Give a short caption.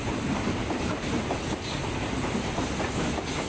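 A freight train of empty flat wagons rolling past, its wheels clacking steadily over the rail joints.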